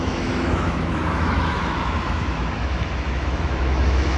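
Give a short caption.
Street traffic.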